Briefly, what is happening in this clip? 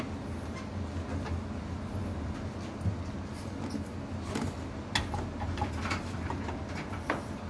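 A steady low machinery hum, with scattered metallic clicks and knocks as the cooling water pump assembly is handled and fitted back onto the lifeboat engine.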